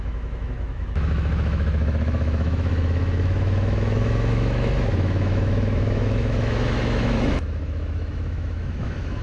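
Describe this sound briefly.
Honda Africa Twin parallel-twin motorcycle engine running while riding, with wind and road noise.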